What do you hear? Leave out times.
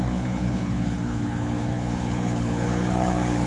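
Several ATV engines, among them a Can-Am Renegade, running hard as the quads churn through mud. There is a steady engine drone throughout.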